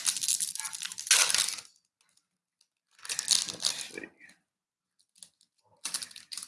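Foil trading-card pack wrapper and glossy chrome cards handled in gloved hands: crinkling and clicking in three spells of a second or two each, with short quiet gaps between.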